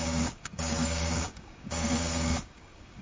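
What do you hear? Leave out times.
Automated PCB drilling machine working from hole to hole.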